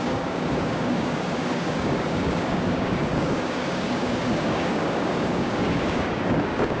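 Sea water rushing and splashing past a ship's hull as it steams through choppy water, with wind buffeting the microphone.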